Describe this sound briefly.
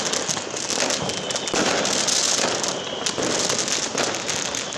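Many fireworks going off at once: a dense, unbroken run of bangs and crackling, with short high whistles now and then.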